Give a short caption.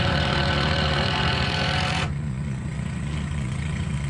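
An engine runs steadily with a constant low hum.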